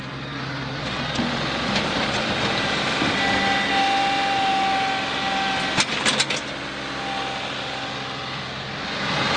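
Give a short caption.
John Deere 2038R compact tractor's diesel engine running and rising and falling under load as its loader bucket, fitted with a ripper tooth, pushes and rips at a tree stump. A whine comes and goes several times, and there are a few sharp knocks.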